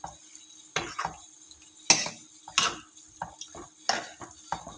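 Steel ladle stirring a wet vegetable curry in a metal pan: irregular clinks and scrapes of metal on metal, a few a second, the loudest knock about two seconds in.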